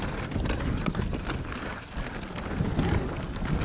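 Mountain bike rolling fast down a dirt trail: a steady low rumble of wind over the camera microphone and tyres on the ground, with scattered clicks and rattles from the bike.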